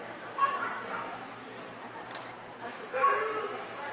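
A dog barks twice, short and sharp, about half a second in and again near the end, over a background murmur of voices echoing in a large hall.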